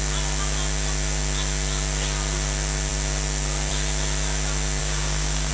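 Steady low electrical mains hum with an even hiss behind it, unchanging throughout.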